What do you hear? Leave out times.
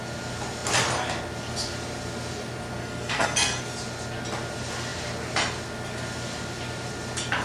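Dishes, pans and utensils being handled on a kitchen counter.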